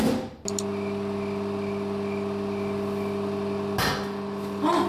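Whirlpool built-in microwave oven running with a steady electrical hum while melting a bowl of butter. About four seconds in, one sharp pop as the butter bursts and spatters inside the oven.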